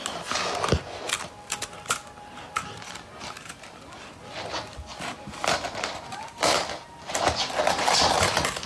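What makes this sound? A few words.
dog handling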